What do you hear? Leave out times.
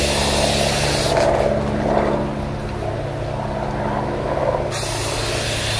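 Rust-Oleum aerosol spray paint can hissing as paint is sprayed in passes across a board, in two long bursts that start and stop sharply.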